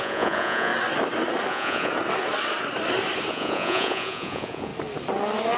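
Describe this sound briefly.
Drag racing cars' engines revving hard, the pitch climbing and falling again and again, with tyres squealing through a burnout.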